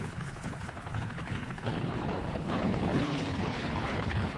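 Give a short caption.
Battle sounds of gunfire and explosions.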